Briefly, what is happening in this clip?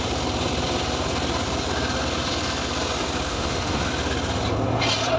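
Homemade engine-driven sliding-table circular saw (gergaji srekel) ripping a teak log lengthwise: a steady sawing rasp over the engine drone.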